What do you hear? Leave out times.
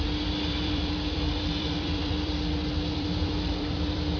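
Compressed-air gravity-feed spray gun hissing as paint is sprayed.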